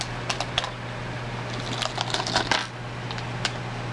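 A blind-bag packet crinkling as it is opened and emptied, with small plastic charms with metal clasps clicking and tapping onto a wooden table in scattered bursts.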